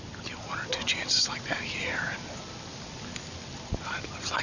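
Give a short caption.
A man whispering in short phrases with pauses between them.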